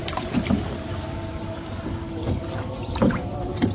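Small splashes and knocks as hands work in shallow water beside a wooden boat, with a sharper knock about three seconds in, over a steady hum.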